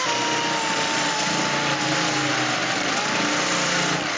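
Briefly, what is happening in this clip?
Electric drill with a step bit cutting through the sheet-steel top of an electrical panel to enlarge a knockout to 3/4 inch.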